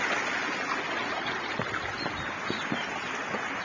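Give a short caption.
Small shallow stream running over stones and pebbles: a steady rush of water.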